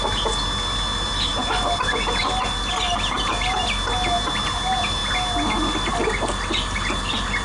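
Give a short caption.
A rooster clucking in short runs.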